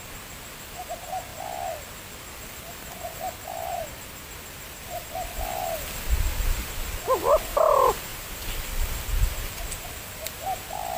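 Spotted dove cooing faintly: short phrases of soft notes ending in a longer coo, repeated about every two seconds. About seven and a half seconds in comes one louder, higher call.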